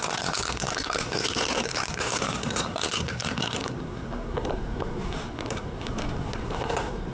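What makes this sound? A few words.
plastic wrapper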